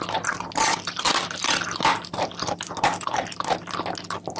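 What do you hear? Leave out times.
Shiba Inu chewing and biting a chicken foot.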